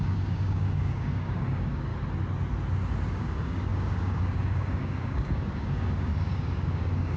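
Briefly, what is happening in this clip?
Steady low outdoor rumble with no speech.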